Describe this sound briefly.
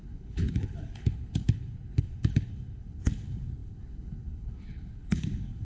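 Volleyball bounced several times on a hardwood gym floor, a string of sharp knocks.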